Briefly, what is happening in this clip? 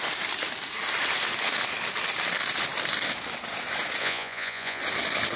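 Newspaper wrappings being pulled and torn off grape bunches on the vine: a dense, irregular crackling and crinkling of paper, with sharp rips here and there.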